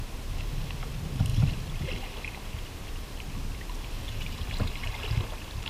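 Sea kayak paddled on calm water: soft, irregular splashes and drips from paddle strokes over an uneven low rumble at the bow-mounted microphone.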